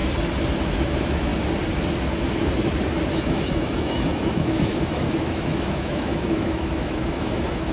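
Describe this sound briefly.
Rail grinding train running past, a steady, unbroken mechanical noise with a constant hum.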